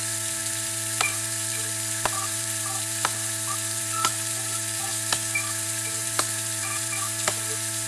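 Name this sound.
water spray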